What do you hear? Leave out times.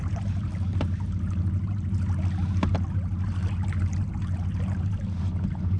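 Boat motor running steadily with a low even hum, with water trickling along the inflatable boat's hull and a few light clicks.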